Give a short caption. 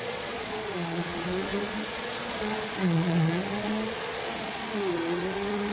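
Corded bagless upright vacuum cleaner running continuously while it is pushed back and forth over a bare mattress.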